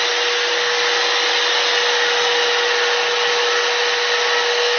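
Handheld electric high-speed rotary tool running steadily at full speed with a constant whine, its bit cutting through a steel plate.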